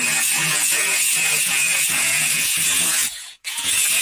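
Cordless angle grinder running against the car's rusty steel sill, a steady high whine over a rough grinding noise. It cuts out a little after three seconds, then runs again briefly near the end.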